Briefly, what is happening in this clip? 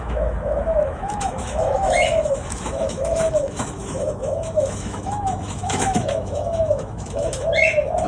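Doves cooing: a long run of short, soft notes that rise and fall, repeating almost without a break.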